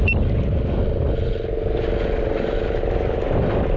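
A steady engine drone over a low rumble, with one short click about a third of a second in.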